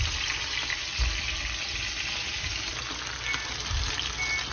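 Snapper frying in hot oil in a frying pan: a steady sizzle, with a few soft low knocks.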